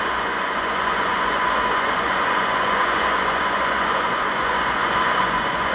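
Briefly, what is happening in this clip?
Steady rush of airflow over a Zugvogel 3a glider in unpowered flight, with a steady whistling tone running through it.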